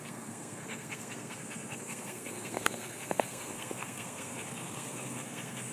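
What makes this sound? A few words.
dog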